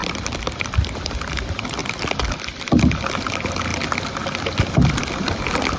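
Rain falling on the water and the kayak, a dense patter of drops, while a kayak paddle dips and splashes. Low thumps come about two and a half and four and a half seconds in.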